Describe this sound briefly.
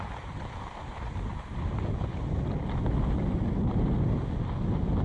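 Wind buffeting the microphone, with skis sliding over packed, groomed snow while being towed up a ski drag lift.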